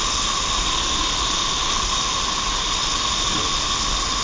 ACC being thrown in water: This is a multi-purpose sound. Created by throwing an ACC tablet into water, clear bubbles can be heard. A strong fizzing sound is very prominent. It sounds like champagne being poured if you would listen to it closely, or a fizzy drink, even champagne. The bubbly sound of this effect gives it it's character. Recorded with the Zoom H6, Rode NTG.
OWI, fizzy, drinks, potion, chemical, carbonated, fizz, bubbles, bubbling, champagne